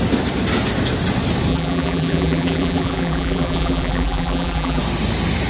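Road traffic with heavy diesel tanker trucks driving past: a steady rumble of engines and tyre noise that starts abruptly.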